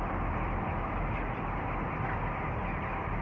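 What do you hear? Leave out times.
Steady drone of a broiler house's cone exhaust fans, with many broiler chickens calling over it. A few brief higher chick calls stand out now and then.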